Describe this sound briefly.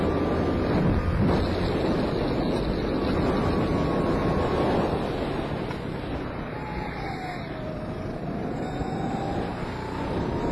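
Kart engine heard onboard under heavy wind noise on the microphone.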